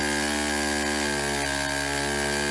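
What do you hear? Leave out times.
Me 262's Jumo 004 jet engine being started by its small two-stroke Riedel starter motor in the intake nose cone.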